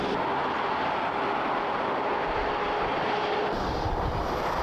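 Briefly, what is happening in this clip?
Heavy diesel truck-and-trailer rigs running loud and steady on a hill road, their engine drone shifting in pitch as they pull away and climb.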